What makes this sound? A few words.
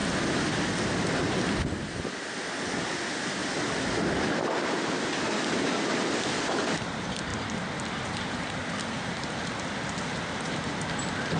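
rain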